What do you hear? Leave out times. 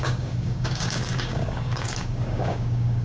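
A steady low hum throughout.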